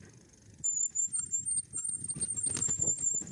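Mountain bike brakes squealing in loud, high-pitched spurts from about half a second in until near the end, over the rumble of knobby tyres on a dirt trail and the rattle of the bike over bumps.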